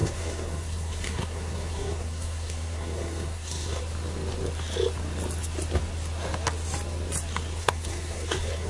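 A kitten purring steadily, with scattered light clicks and scratches while it plays.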